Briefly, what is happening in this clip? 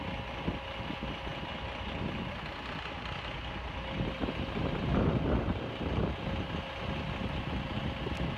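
Fire truck's engine running with the aerial ladder's hydraulics at work as the ladder is swung down, with a steady whine over the rumble.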